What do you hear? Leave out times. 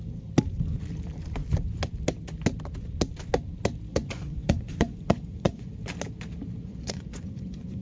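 An irregular series of sharp cracks and knocks, some coming in quick groups of three or four.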